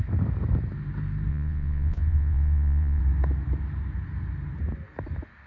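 Steady low engine and road rumble inside a moving car, which stops suddenly about five seconds in.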